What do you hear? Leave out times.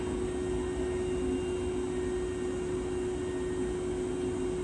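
Hankyu 7000-series electric train standing at the platform, its onboard equipment giving a steady hum on one tone.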